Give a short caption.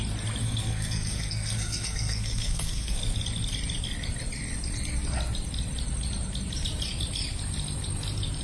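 Outdoor ambience of insects trilling and birds chirping, with a thin steady high-pitched tone over it.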